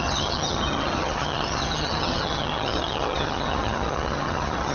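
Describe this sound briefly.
Outdoor ambience of many small birds chirping and twittering without a break, over a steady background noise.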